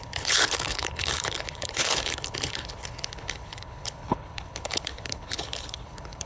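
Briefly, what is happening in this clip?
A foil trading-card pack being torn open and its wrapper crinkled.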